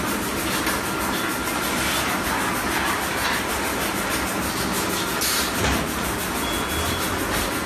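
Magnesium oxide board production line running: a steady, even machine noise from the conveyor and rollers, with one sharp knock about five and a half seconds in.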